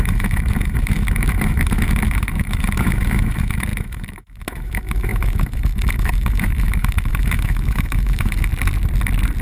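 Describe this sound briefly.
Road bike ridden over cobblestones, heard through a camera mounted on the bike: a loud, continuous rattle and rumble from the jarring on the stones, with wind on the microphone.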